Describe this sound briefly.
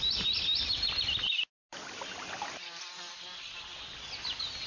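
Small songbirds singing in quick repeated chirps and trills.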